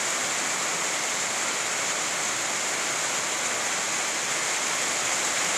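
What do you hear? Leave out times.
Steady rainfall, an even hiss with no single drops or other sounds standing out.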